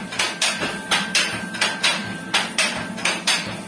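Loom mechanism with a spring-loaded brake lever running, giving metallic knocks in a steady rhythm of about three a second.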